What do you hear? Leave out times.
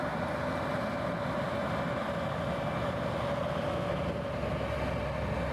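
White Farm Equipment 4-270 four-wheel-drive tractor's diesel engine running steadily under load as it pulls a grain cart, together with a corn combine running and unloading alongside.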